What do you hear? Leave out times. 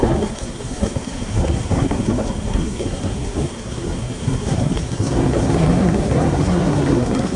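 Onboard an 800 W electric scooter: wind buffeting the microphone and the tyres rumbling over block paving, with a thin motor whine rising slightly in pitch.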